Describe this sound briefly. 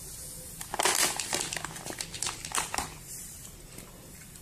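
Crinkling and crackling like plastic packaging being handled, in two spells.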